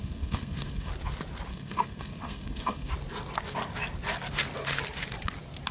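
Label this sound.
footsteps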